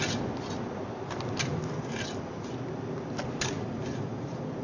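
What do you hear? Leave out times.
Scraping and crackling from digging at dry, leaf-strewn dirt: scattered short, sharp crackles over a steady low rumble.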